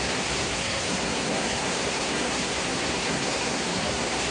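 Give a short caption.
Creek waterfall pouring down a rock chute close by: a steady, unbroken rush of falling water.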